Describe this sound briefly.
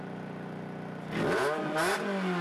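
Exhaust of a supercharged Z22SES 2.2-litre four-cylinder engine, fitted with an exhaust flap, being revved repeatedly while standing still.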